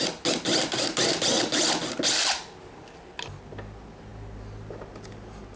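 Cordless Stanley Fatmax drill with a step bit cutting through a motorcycle's plastic body panel in a series of short bursts for about two and a half seconds, then stopping.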